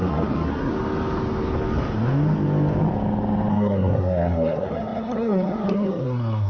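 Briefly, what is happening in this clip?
Boat's outboard engine running hard.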